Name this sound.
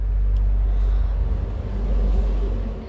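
rumble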